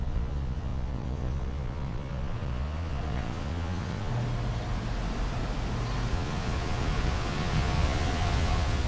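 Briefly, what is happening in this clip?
Street traffic with a low rumble throughout.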